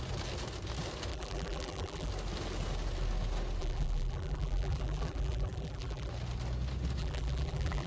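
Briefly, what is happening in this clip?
Rain hitting a car's roof and windshield, heard from inside the cabin, over the steady low rumble of the car driving on a wet road.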